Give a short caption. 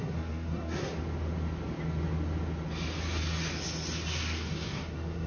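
A steady low machine hum, with bursts of hissing noise.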